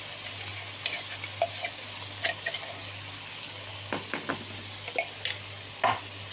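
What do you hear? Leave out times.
Ground spice paste sizzling softly in oil in a nonstick wok, with a dozen or so sharp taps and scrapes of a plastic spatula against the pan as it is stirred.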